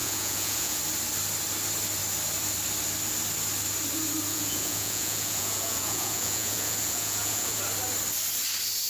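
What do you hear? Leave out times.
A steady hum.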